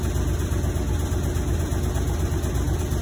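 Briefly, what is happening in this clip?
Whirlpool WTW5010LW top-loading washing machine running mid-cycle: a steady low rumble with an even hum over it. The owner finds it terribly loud, like a freight train, and says Whirlpool's technician calls that normal for this machine.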